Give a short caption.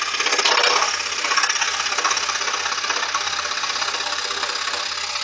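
Axminster Professional AP535SS scroll saw running, its blade reciprocating steadily as it cuts through a thick wooden blank with a steady buzzing rattle.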